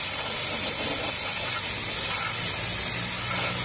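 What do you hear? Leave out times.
High-pressure washer jet hissing steadily as the lance blasts water against the steel rear door of a dump truck trailer, with a low steady hum underneath.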